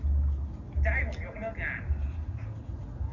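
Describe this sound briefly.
Speech from the drama episode playing, heard faintly through the room, with a low rumble coming and going underneath.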